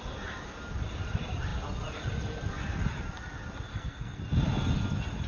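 Soundtrack of an outdoor riverside field video played back over a video call: wind rumbling and gusting on the camera microphone, with a steady thin high whine and a few faint wavering high sounds above it.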